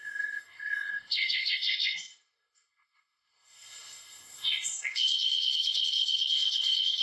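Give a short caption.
Caged songbirds singing: three short whistled notes.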